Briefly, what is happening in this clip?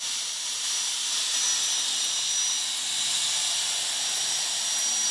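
Handheld electric drill boring into a steel frame.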